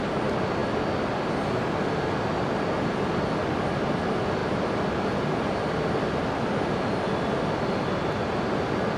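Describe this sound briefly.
Steady hum and hiss of a standing E5 series Shinkansen train, unchanging throughout, with a few faint steady tones in it.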